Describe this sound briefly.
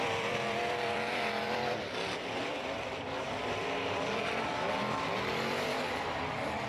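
Several derby cars' and trucks' engines revving hard as they are driven in reverse around a dirt track, their pitch rising and falling repeatedly and overlapping.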